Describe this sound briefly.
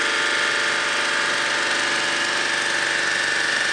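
Sunnen HBS-1300 cylinder-head resurfacing machine running steadily, its cutter head taking a fine finishing cut across the deck face of an aluminium Volvo 240 cylinder head as the table feeds it through. It is a steady machine hum with several held tones.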